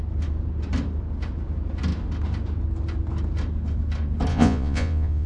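Irregular metallic clicks and knocks from hands and tools working on a tractor's engine and hood panels, with one louder knock late on, over a steady low rumble.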